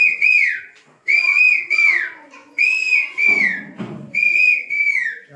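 A man whistling through cupped hands in imitation of an Asian koel's call: four two-note phrases about a second long each, the second note sliding down at its end.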